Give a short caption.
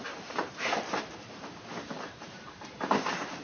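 Spanish water dog digging and pawing at fleece blankets and cloths in a whelping box, an irregular run of scratching and fabric rustling with a few louder scrapes. This is nesting, the bitch preparing her bed shortly before giving birth.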